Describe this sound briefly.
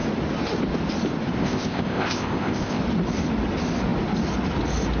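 Steam locomotive running under way, heard from on board.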